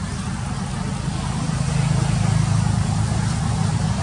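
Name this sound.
vehicle engine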